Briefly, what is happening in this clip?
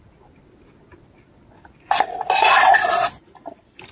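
Metal spoon clinking and scraping against a metal camping pot while eating, with chewing. It comes in runs of quick ticks and in short scrapes.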